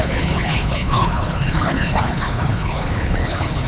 Datong St., Shalu Dist., Taichung City - noisy market
Traditional markets, Very noisy market, Street vendors selling voice, A lot of motorcycle sounds